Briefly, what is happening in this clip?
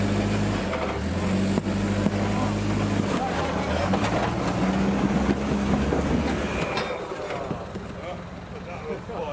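Land Rover Discovery turbo-diesel engine working under load over rocks, its revs rising and falling as it crawls, with tyres scrabbling on stone. Later, after a cut, voices call out briefly over the engine.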